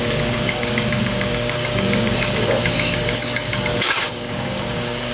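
Electric motor driving a belt-driven snap button press, running with a steady hum. One sharp metallic clack comes about three and a half seconds in.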